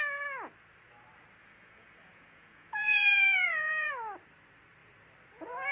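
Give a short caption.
Kitten meowing: a faint short mew.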